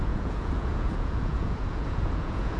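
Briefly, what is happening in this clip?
City street traffic: a steady wash of passing cars with a strong low rumble.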